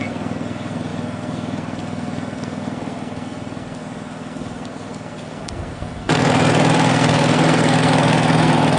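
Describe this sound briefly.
Engine-driven fire pump running steadily, with the hiss of a hose jet.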